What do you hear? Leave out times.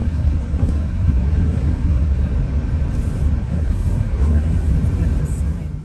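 Steady low rumble of a car driving slowly, heard from inside the car: road and engine noise.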